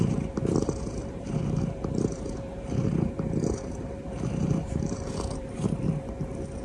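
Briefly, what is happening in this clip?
Domestic cat purring while being held and cuddled.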